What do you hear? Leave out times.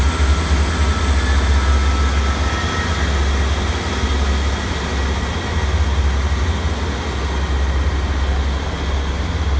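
Diesel multiple unit's engines running steadily with a deep, low rumble as the train moves away from the platform.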